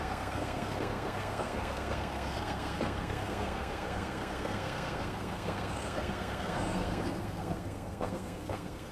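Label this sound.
car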